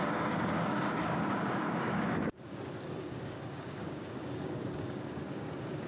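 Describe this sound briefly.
Steady road and wind noise heard from inside a car travelling at highway speed beside a semi-trailer truck.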